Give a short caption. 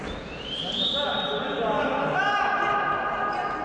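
Futsal ball being kicked and bouncing on a hard indoor court, with several sharp knocks. Players shout and call to each other throughout, with the hall's echo.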